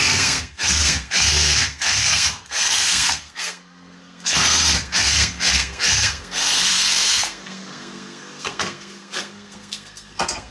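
Cordless drill drilling out a bolt hole to 7 mm, run in several short bursts and then in one longer run of about three seconds, its pitch rising and falling as the trigger is worked. After that come a few faint clicks of handling.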